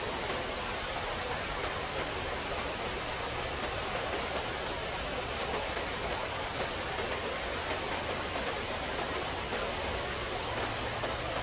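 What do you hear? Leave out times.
Forest ambience dominated by an insect's steady, high pulsing trill over a soft background hiss.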